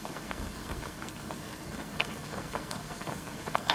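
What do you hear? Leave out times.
Pot of beef broth with onion, green onion and shiitake mushrooms at a rolling boil, bubbling with many small popping crackles.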